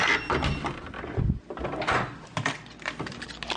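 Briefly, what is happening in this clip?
A door's lever handle and latch clicking and the door being opened.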